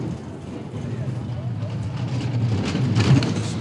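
Bobsled running down the ice track: a low rumble of its steel runners on the ice, building as it approaches and loudest about three seconds in, echoing off the track walls.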